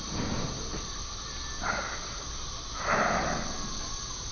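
Steady hiss, with two soft, breathy swells of noise about two and three seconds in.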